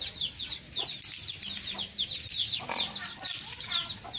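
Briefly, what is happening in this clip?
Birds chirping without pause: a dense stream of short, high, falling notes. Light splashes of water are poured from a scoop over a horse's wet coat.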